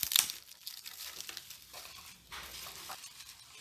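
Plastic cling film crinkling as a hand peels it back from a baking dish, loudest in the first half-second, then fainter scattered crackles.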